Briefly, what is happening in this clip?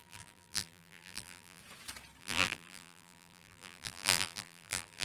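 A hand scraping and rustling through pebbly soil and dry leaf litter while digging up small round hed thob mushrooms. It comes as a handful of short, sharp scrapes and crunches.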